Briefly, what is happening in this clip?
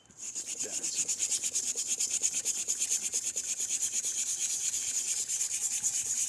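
A hand wire brush scrubbing rust off the wet steel head of a vintage Mann Edge Tool single-bit axe after a vinegar bath.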